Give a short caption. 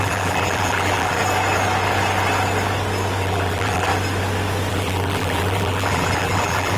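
Truck-mounted borewell drilling rig running steadily.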